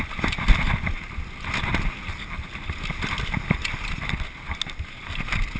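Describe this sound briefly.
Mountain bike descending a rough dirt trail, heard through a GoPro's housing: a steady rush of wind and tyre noise broken by frequent irregular knocks and rattles as the bike hits bumps.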